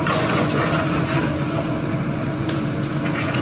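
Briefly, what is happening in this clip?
Hitachi hydraulic excavator's diesel engine running at a steady pitch.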